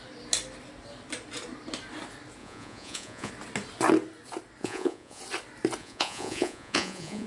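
Plastic spatula scraping and knocking against a stainless steel bowl as it stirs a dry, crumbly mix of roasted wheat flour and ghee. The strokes are irregular and grow busier and louder from about halfway.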